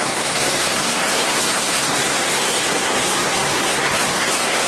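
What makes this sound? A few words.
carnival ambience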